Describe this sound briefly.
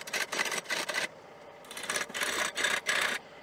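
Turning tool cutting a spinning wooden blank on a lathe.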